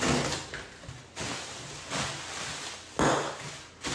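Cardboard shipping box being cut open and unpacked: scraping and rustling of cardboard and packaging in several short spells, with one sharp knock about three seconds in.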